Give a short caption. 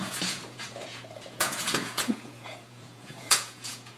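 Several short bursts of sharp clicks and taps on a laptop, from typing on the keyboard and an English bulldog bumping the screen.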